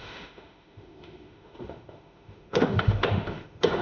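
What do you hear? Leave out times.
Hand tools and small metal fittings clicking and clattering in irregular bursts.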